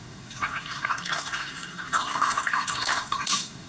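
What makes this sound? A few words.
paintbrush rinsing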